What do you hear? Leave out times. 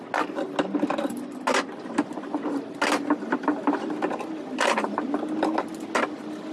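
F-clamps and metal bars being taken off a glued pine frame: a string of about a dozen irregular, sharp metallic clinks and knocks of metal against wood.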